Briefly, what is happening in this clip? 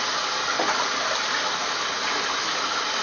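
A steady, even rushing noise that does not change.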